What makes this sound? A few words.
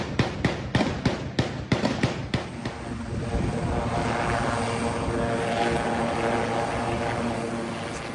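gunfire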